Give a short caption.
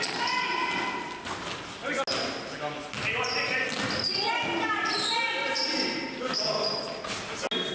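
Basketball game sounds in a large gym: a ball bouncing on the hardwood court among scattered impacts, with players' voices running underneath.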